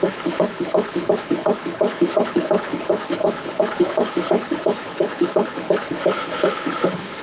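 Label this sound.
sharpening stone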